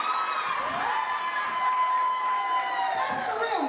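A woman's voice holds one long high note, then slides down in pitch near the end, over a crowd cheering.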